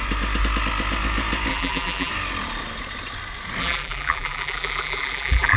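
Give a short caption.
Dirt bike engine being ridden.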